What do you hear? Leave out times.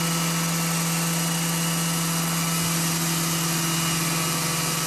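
Roban EC-135 scale RC helicopter spooled up on the ground, its motor and rotors giving a steady whine and hum.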